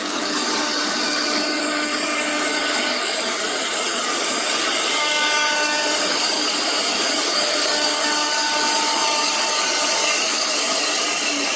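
Three-head CNC router's spindle running with its bit routing a groove in an MDF panel: a steady, loud whir and cutting hiss with faint whining tones, easing off slightly near the end.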